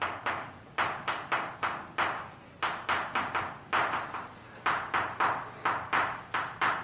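Chalk writing on a blackboard: a quick, uneven run of sharp taps, about three a second.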